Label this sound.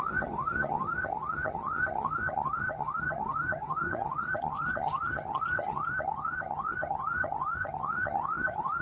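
ambulance siren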